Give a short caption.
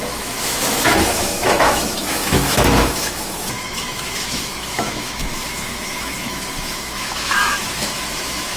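Kitchen work: scattered knocks and clatter of bowls and utensils being handled.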